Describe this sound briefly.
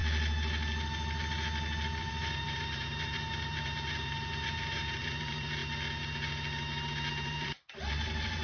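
Mickey Mouse Clubhouse Story Teller toy run far over its rated voltage from a bench power supply, giving a loud, steady electric buzz: a high whine over a low hum.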